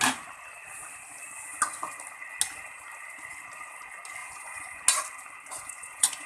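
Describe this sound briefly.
A metal ladle stirs a simmering pan of tuna adobo in coconut milk, clinking sharply against the metal pan several times over a steady hiss from the simmering pot.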